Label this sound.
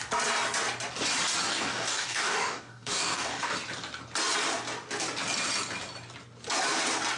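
rustling litter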